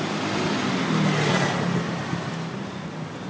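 A motorcycle passing close by on the street, its engine growing louder to a peak about a second in and then fading as it goes by.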